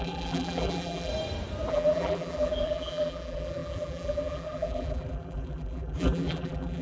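An NYC Subway R160 train comes to a stop at the platform with a low steady rumble and a single steady whine for several seconds as it slows. A sharp knock sounds near the end once it has halted.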